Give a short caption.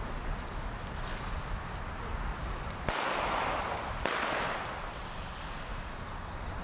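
Lit fuse of a Pyro-Union Chiarappa firecracker hissing and spitting smoke on the pavement.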